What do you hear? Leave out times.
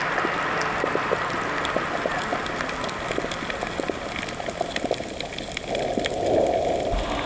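Underwater reef ambience picked up by a dive camera: a steady hiss full of scattered crackles and clicks.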